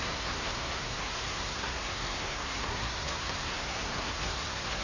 Paulding Ave, Northvale, NJ, USA - Late Morning Rainstorm
A much-needed rainstorm, as captured from a covered bench right outside the front door. There was a severe drought at the time of this recording, with hot summer weather and almost no rain throughout the duration of my approximately 15-day stay.
[Tascam Dr-100mkiii uni mics]